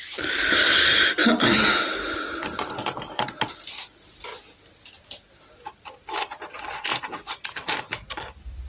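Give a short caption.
Rustling and handling close to the microphone.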